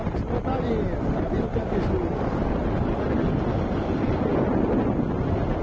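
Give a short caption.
Loud, steady wind rush on the microphone of a moving Honda Bros 150 motorcycle, with its single-cylinder engine running underneath.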